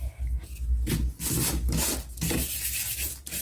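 A run of quick rubbing strokes of filing dust being brushed and wiped off an acrylic nail and the work mat, starting about a second in.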